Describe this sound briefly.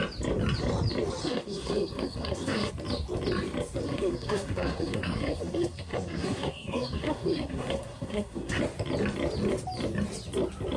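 Pigs grunting in a quick, steady rhythm, with high squeaks over it, while a sow nurses her litter of piglets.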